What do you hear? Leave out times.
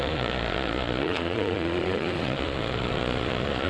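Diesel tractor engine running.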